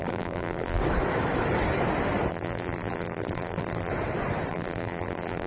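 Steady outdoor background: a continuous high chirring of insects over a low wash of wind, with a few soft clicks from the phone being handled.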